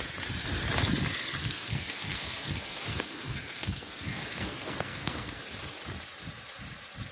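Rustling and irregular low knocks from the camera being handled and moved, over a faint steady sizzle from the frying pan. The sound drops out completely twice, briefly, where the recording is cut.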